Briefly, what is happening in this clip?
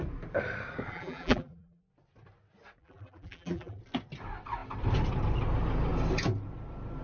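A large John Deere tractor's diesel engine running steadily as it drives out.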